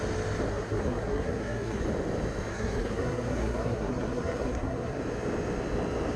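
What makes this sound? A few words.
scooter engine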